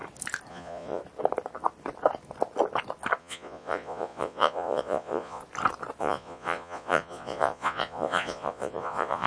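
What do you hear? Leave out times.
Close-miked eating sounds: chewing and biting chewy rice cakes and glass noodles in a creamy rosé sauce with melted cheese, giving dense, quick, wet, sticky mouth clicks.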